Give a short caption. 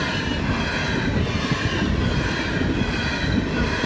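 Loaded coal hopper cars of a freight train rolling past, their wheels rumbling and clattering on the rails.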